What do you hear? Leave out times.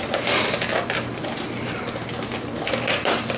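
Snack packaging being opened and handled by hand: scattered crinkles, rustles and sharp clicks of card and plastic.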